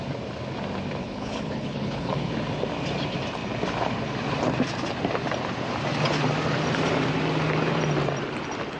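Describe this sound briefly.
Off-road vehicles crawling over a loose, rocky trail: engines at low revs, rising and falling with the throttle, over tyres crunching and popping on gravel and rock. First comes the 1995 Jeep Wrangler.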